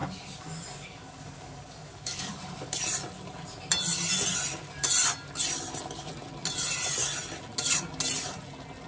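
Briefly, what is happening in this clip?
A spoon stirring and scraping food in a cooking pan.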